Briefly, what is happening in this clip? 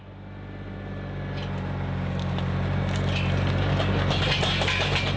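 A few light knocks and footsteps as timber is handled.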